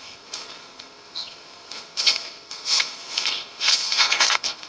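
Scuffs and rustles of people moving about on a dry dirt path: quiet at first, then short scraping noises from about two seconds in, with a sharp click about three seconds in and a quick run of scuffs a second later.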